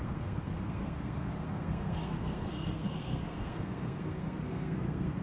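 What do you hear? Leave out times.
Steady low outdoor rumble with a droning hum, and faint high ticking repeating evenly over it.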